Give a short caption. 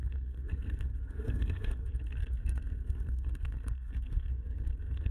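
Mountain bike riding along a forest trail, heard through the camera's microphone: a steady low wind rumble with scattered clicks and rattles from the bike.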